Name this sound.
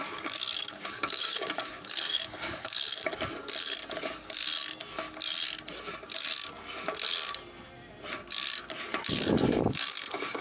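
ratchet wrench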